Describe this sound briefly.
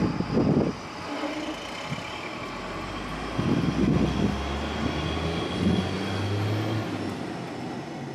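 Road traffic passing.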